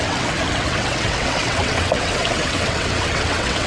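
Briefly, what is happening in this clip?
Steady rushing wash like running water, with the low rumble of a 2021 Jeep Gladiator Willys crawling slowly over tree roots underneath. A few knocks and thumps come from the tyres and suspension dropping over the roots.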